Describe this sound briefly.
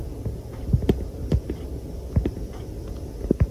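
Soft, irregular low thumps and clicks over a faint steady hum.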